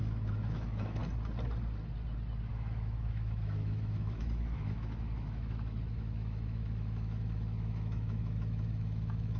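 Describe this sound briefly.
Perkins diesel engine of a JCB micro tracked excavator running steadily while the machine is worked.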